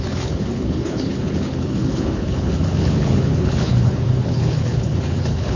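Plastic mushroom fruiting bags crinkling as they are opened by hand, over a steady low rumble.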